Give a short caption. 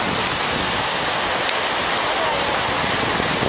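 Steady rush of surf breaking in the shallows, with wind noise on the microphone.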